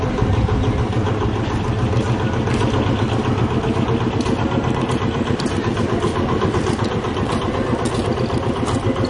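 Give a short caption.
An engine running steadily at idle.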